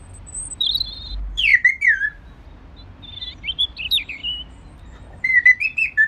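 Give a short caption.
Short bursts of chirping, warbling bird-like whistles with brief pauses between them: a man imitating birdsong, trading calls with songbirds.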